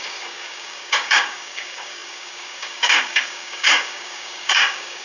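Ignition key switch of a 1980 Honda CB650 bobber being clicked on and off again and again: sharp dry clicks, some in quick pairs, every second or so, with nothing answering them because the newly wired bike gets no power.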